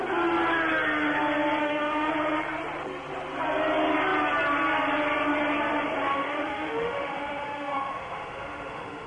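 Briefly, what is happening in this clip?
1976 Formula One cars racing past at full speed, one after another.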